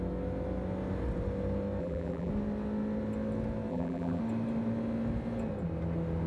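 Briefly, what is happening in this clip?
Toyota AE86 Corolla's 4A-GEU 1.6 L inline-four with a four-speed automatic. It starts after a short silence, cruising steadily at about 3600 rpm in 2nd gear.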